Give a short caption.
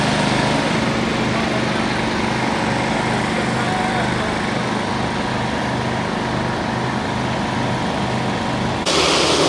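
A diesel engine idling with a steady hum, with voices.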